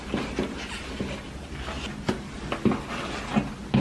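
Footsteps in sneakers on a hard tiled floor: a string of irregular light taps and scuffs, the loudest near the end.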